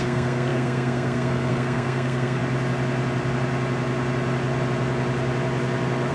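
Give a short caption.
Microwave oven running with a steady low hum. A few faint clicks and ticks sound over it.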